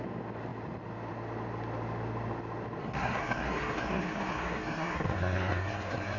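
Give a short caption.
Heavy-equipment engines running steadily, from a Case crawler dozer and an excavator.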